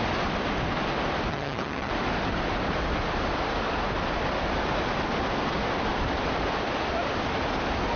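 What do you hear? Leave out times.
Steady wash of sea surf on a beach, with wind buffeting the microphone in low rumbles.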